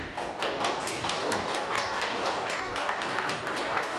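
A group of people clapping their hands in applause, starting a moment in and keeping up steadily.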